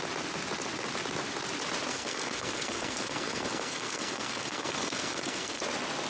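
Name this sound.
rain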